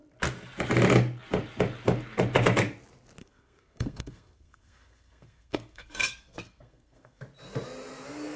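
Cordless drill-driver running in a burst of about two and a half seconds, driving a screw at a wall shelf bracket, with a steady motor hum and sharp clicks. A single knock follows about three and a half seconds in, then light metallic clinks, and a steadier whir with a slowly rising pitch near the end.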